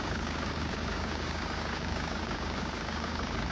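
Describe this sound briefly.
BMW N47 2.0-litre four-cylinder turbodiesel idling steadily, heard close up in the open engine bay just after a cold-system refill and restart.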